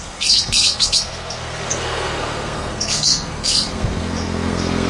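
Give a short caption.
Caged lovebirds chirping in shrill bursts of rapid high chirps.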